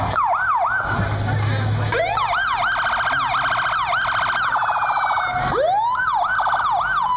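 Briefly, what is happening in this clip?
Fire department rescue truck's siren.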